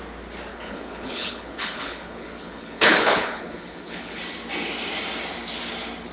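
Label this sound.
desk knock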